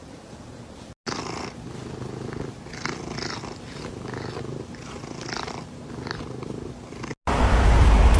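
A grey long-haired cat purring steadily while its chin is scratched. Near the end it cuts to a louder, steady outdoor noise.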